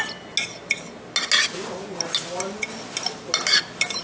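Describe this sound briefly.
A utensil clinking and scraping against a bowl as dumpling filling is mixed.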